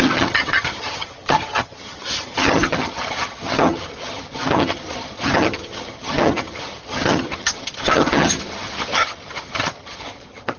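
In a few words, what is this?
knocks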